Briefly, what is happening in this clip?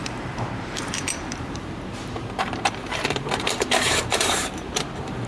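Metal mounting hardware clinking and scraping as brackets and bolts are handled and slid along the tent's rail channel.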